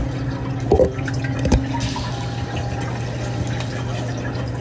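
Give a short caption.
Reef aquarium water circulation: dripping, trickling water over a steady low hum.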